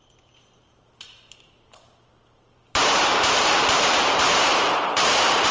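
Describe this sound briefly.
Revolver fire in four strings of about six rapid shots each.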